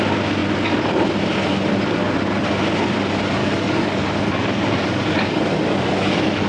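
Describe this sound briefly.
Bakery dough-rounding machine, with a rotating flour-covered pan and rollers, running steadily with a constant low hum and a few faint light ticks.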